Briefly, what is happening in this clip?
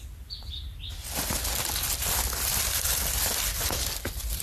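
A few faint high bird chirps.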